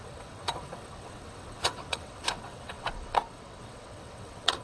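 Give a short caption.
Steel wrench clicking and clinking against the brass fittings of a diesel tractor's fuel filter head while working the bleed fitting. About a dozen sharp metal clicks come in irregular clusters.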